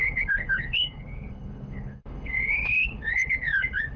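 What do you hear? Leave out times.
White-rumped shama whistling.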